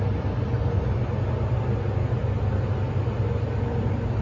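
MEI hydraulic passenger-freight elevator rising, heard from inside the cab: a steady low hum with a constant rushing noise over it.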